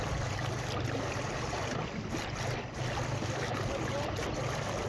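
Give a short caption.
Wind buffeting the microphone: a steady low rumble under an even outdoor hiss.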